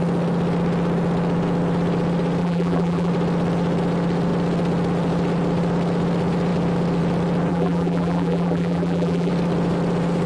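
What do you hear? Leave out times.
De Havilland Beaver floatplane's radial engine and propeller droning steadily in cruise flight, heard loud from inside the cabin.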